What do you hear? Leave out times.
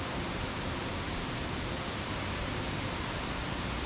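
Kegon Falls, a 97-metre plunge waterfall, giving a steady, unbroken rush of falling water.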